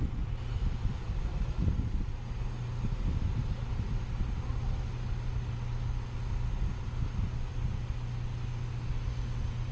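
Mobile crane's diesel engine running steadily under load while the crane lifts a container module, a constant low drone.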